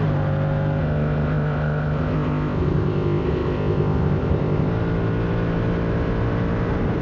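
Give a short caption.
LMP3 prototype race car's engine heard from inside the cockpit, accelerating hard up through the gears: the pitch climbs and drops sharply at each of several upshifts.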